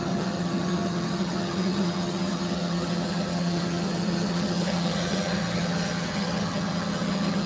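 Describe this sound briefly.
WoodMaster 25-inch molder/planer running steadily while it feeds and planes a wide live-edge oak slab: a loud, even machine hum with the cutting noise on top.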